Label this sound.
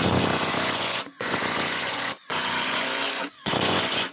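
drill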